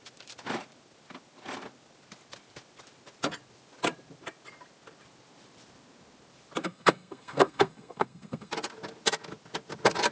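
Light clicks and metallic knocks of a metal diamond-plate toolbox and its chrome sockets being handled. The knocks are sparse at first and become a denser, louder clatter from about six and a half seconds in, as the lid is shut.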